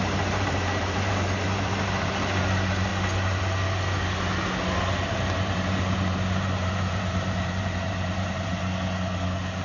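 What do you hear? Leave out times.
Kubota DC-70 combine harvester running steadily while harvesting rice: a constant diesel engine drone with the hiss and rattle of its cutting and threshing machinery over it.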